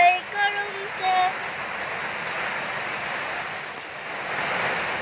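Steady rain falling, an even hiss. A voice singing fades out in the first second and a half.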